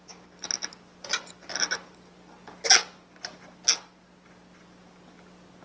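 Black Sharpie marker tip drawing on an inflated latex balloon: a run of short squeaks and ticks for about four seconds, the loudest two near the end of that run.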